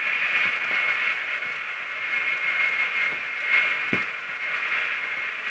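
Steady, high-pitched jet engine whine over a rushing hiss, with a soft thump about four seconds in.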